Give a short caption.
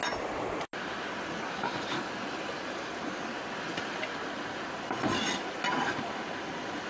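A cleaver chopping raw chicken on a wooden chopping block.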